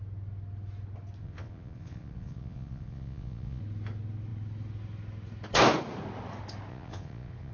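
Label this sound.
pistol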